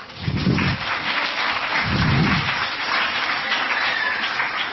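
Audience of children applauding, a dense patter of clapping that eases off near the end, with two dull low thumps about half a second and two seconds in.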